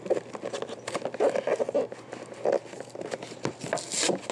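Plastic blister packaging of a toy truck pack being pried and torn open by hand: irregular crinkling and crackling, with two sharp snaps a little over three and a half seconds in.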